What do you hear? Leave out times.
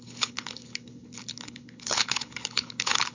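Waxed-paper wrapper of a 1990 Donruss baseball card pack being torn open and crinkled by hand.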